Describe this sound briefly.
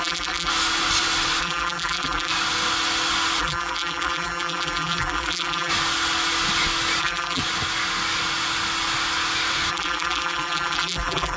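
Coin-operated car wash vacuum running with a steady rush of air and a steady hum, broken by occasional knocks.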